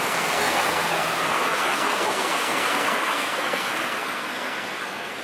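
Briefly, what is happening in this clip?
Road traffic on a city street: cars and a bus going by.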